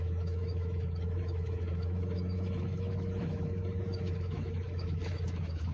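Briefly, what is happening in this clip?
Suzuki Katana's small four-cylinder engine running loudly at steady revs while the 4x4 drives off-road.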